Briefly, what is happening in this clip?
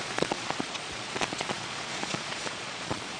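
Steady rainstorm, with many individual drops ticking sharply on a surface close by.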